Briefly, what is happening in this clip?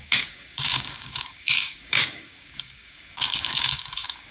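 M&M's candy-coated chocolates clicking and clattering as they are picked by hand out of a bowl and dropped into small plastic cups.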